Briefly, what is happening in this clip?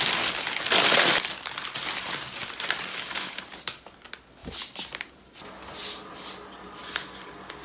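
Plastic packaging crinkling and rustling as parcels are unpacked by hand, with sharp snaps and tearing sounds.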